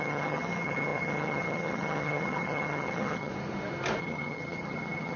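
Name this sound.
aircraft machinery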